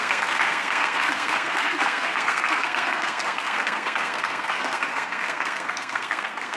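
Audience applauding: a dense, steady run of many hand claps that tapers off near the end.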